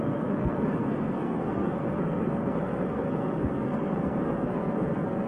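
Steady drone of a paramotor trike's engine and propeller in level cruising flight, mixed with rushing air, with a faint steady tone running through it.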